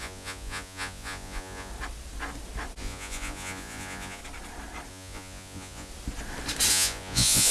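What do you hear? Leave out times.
Fibre-tip felt pen (Staedtler Triplus Color) colouring on planner paper.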